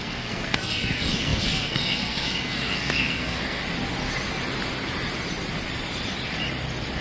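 Outdoor ambience: a steady low rumble, with small birds chirping between about a half and three seconds in.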